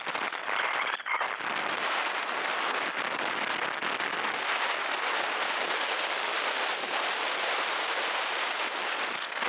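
Car driving on a dirt and gravel road, picked up by a camera on the outside of the body: a steady, dense rush of wind and tyre noise on the loose surface, with a fine crackle of grit.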